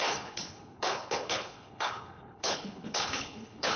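Single hand claps by different people, about eleven in an uneven sequence with some coming in quick pairs and triples, passed one after another around a standing circle of people.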